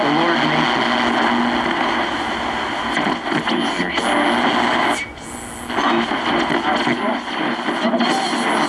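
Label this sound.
radio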